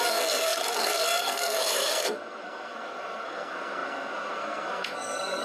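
Metal lathe single-point cutting a thread: loud machine noise with a ringing, wavering squeal from the cut, which stops suddenly about two seconds in. A quieter steady hum follows, with a single sharp click about four and a half seconds in.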